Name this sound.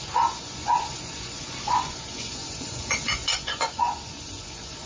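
water tap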